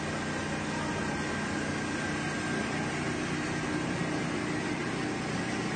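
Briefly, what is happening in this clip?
Machinery of a sawdust drying line running.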